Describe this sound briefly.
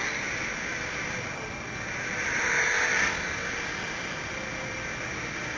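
Micro twin-motor RC foam plane in flight.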